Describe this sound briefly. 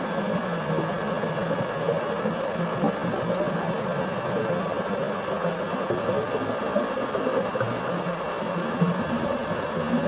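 Steady mechanical hum and hiss, heard underwater through the camera.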